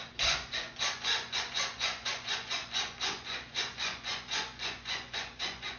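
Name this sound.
cordless drill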